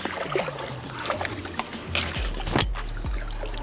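A hooked fish being played and netted in the margin: faint splashing and water movement, with one sharp, loud knock about three-quarters of the way through.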